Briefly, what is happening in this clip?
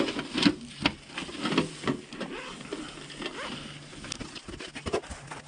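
Folding steel fire pit being unpacked and assembled by hand: a long string of metal clanks and clicks as the stainless base and steel fire bowl are set out, over rustling of the fabric bag and dry leaves and pine needles.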